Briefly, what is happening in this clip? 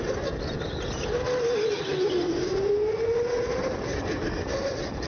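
Electric go-kart's motor whining under a steady rushing noise.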